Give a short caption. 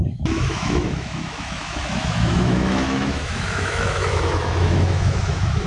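Motorcycle engine running while riding along a road.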